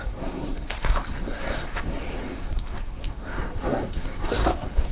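Close-miked wet eating sounds: chewing and slurping glass noodles in a thick braised sauce, with sticky mouth smacks and clicks, the loudest near the end.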